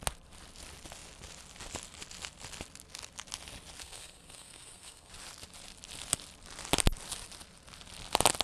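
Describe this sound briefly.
Bubble wrap popped by hand between the fingers.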